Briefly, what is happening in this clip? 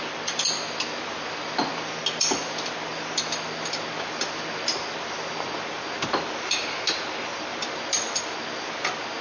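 Irregular metal clinks and knocks as a hydraulic motor is worked by hand onto its mounting flange and shaft coupler on a feed wagon's conveyor drive.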